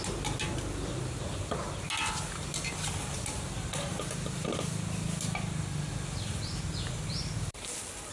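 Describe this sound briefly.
A wire strainer clinks against a steaming aluminium pot and bowl as boiled potatoes are lifted out: a few sharp metal knocks over a low rumble.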